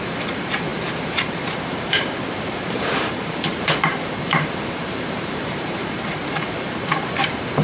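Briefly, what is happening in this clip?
Screwdriver turning out the steel floor-plate screw of a Berthier carbine, giving faint, irregular clicks as the blade works in the screw slot.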